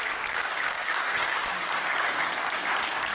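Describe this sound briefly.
A large audience applauding.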